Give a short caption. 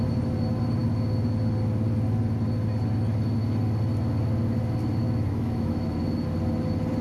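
Diesel cog railway railcar running steadily uphill, heard from inside the passenger cabin: a constant low drone of engine and drive with a steady hum.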